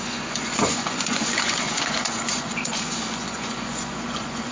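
Light clicks and knocks of a plastic drink cup and food containers being handled, one sharp click about two seconds in, over a steady low hum inside a car.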